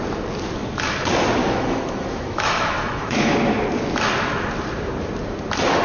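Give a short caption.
Repeated wall-ball shots.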